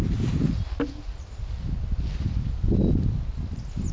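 Footsteps crunching through dry leaf litter and grass with a low rumble underneath, swelling with each stride, and a single sharp crack about a second in.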